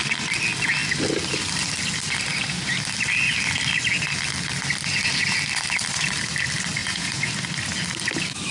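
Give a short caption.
Beef and vegetables sizzling and crackling in cut-open beer cans set on glowing charcoal, with many small pops.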